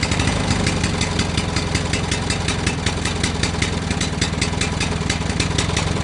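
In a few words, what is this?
lawnmower engine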